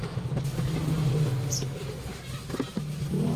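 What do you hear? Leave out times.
An engine running steadily with a low hum, while the plastic air cleaner housing is fitted back on by hand.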